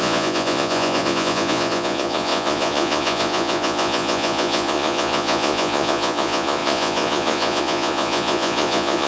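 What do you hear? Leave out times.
Home embroidery machine (a 770) stitching out a design at a steady running speed.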